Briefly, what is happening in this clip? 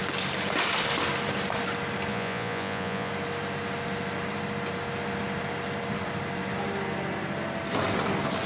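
Demolition excavator's diesel engine and hydraulics running steadily with a thin whine, while its Atlas Copco CC 1700 concrete crusher breaks up a reinforced concrete building.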